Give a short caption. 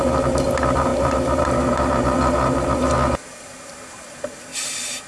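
Underwater recording.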